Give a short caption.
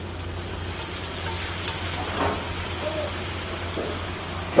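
A metal spatula scraping and stirring bheja (goat brain) masala gravy across a large flat iron tawa, the gravy sizzling as it fries.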